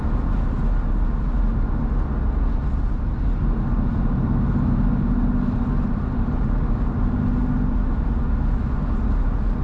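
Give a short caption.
BMW roadster driving at speed: a steady engine drone over heavy road and wind rumble.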